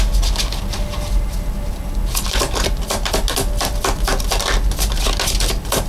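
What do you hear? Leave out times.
A deck of cards being shuffled by hand: quick runs of light card-edge clicks in three spells, with short pauses between.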